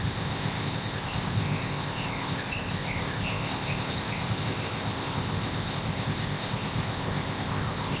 水上巷, 南投桃米里, Taiwan - Early morning
Early morning, Bird sounds, Insect sounds
Zoom H2n MS+XY